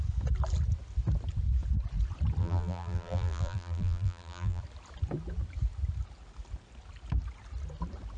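A canoe being paddled on calm water: paddle strokes in the water with low rumbling on the microphone, and one sharp knock about seven seconds in, like a paddle striking the canoe's side.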